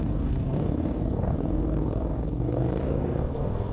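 Harley-Davidson Road Glide's Milwaukee-Eight V-twin through a Khrome Werks 2-into-1 exhaust, pulling away from a stop and accelerating, its pitch rising through the middle of the clip.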